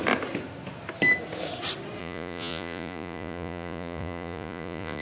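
Electric rice cooker's control panel beeping as its buttons are pressed to test the functions. A few light clicks come first, then a short beep about half a second in. A longer beep of about half a second comes near the end.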